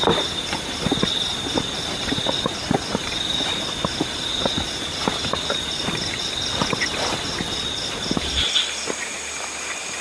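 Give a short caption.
Footsteps walking over grass and a forest path, irregular soft knocks, over a steady pulsing high trill of night insects.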